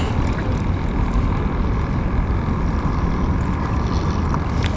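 Steady outdoor background noise: a low rumble with a soft hiss above it and no distinct events.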